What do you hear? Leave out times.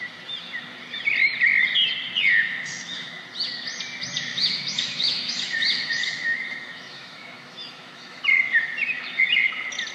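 Small birds chirping and twittering, many short calls overlapping, against a faint outdoor background.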